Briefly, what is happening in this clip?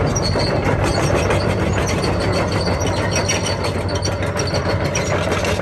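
2013 Hitachi ZX470LCH-5B hydraulic excavator travelling on its tracks: the diesel engine runs steadily while the steel track chains clank and squeak continuously.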